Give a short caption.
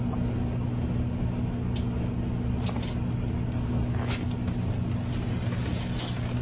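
Microwave oven running with its steady electrical hum, with a cellphone inside. Sharp cracks and pops come scattered throughout.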